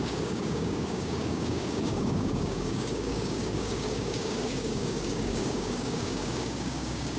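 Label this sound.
thunderstorm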